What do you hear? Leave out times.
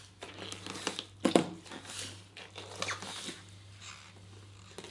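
Green grapes being crushed under rubber wellington boots: irregular wet squelches and pops as the boots step and twist on them, with two heavier thuds of a boot coming down, over a low steady hum.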